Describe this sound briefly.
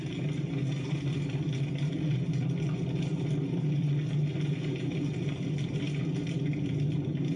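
A steady, even low rumble with a fainter hiss above it.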